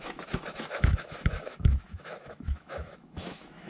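Ratchet wrench clicking in short runs, with light knocks of metal handling, as the seat's rear mounting nuts are run down onto their bolts.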